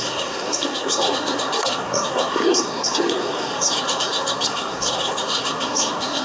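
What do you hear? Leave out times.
European goldfinches calling: many short, high chirps in quick succession.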